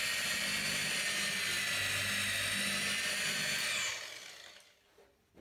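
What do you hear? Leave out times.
Electric car polisher with a foam pad running steadily on the clear coat, a high machine whine.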